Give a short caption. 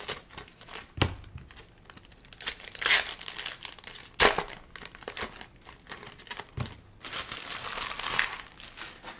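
Foil wrappers of Panini Contenders football card packs crinkling and tearing as gloved hands rip them open, in irregular bursts, with a few soft knocks as packs and cards are handled.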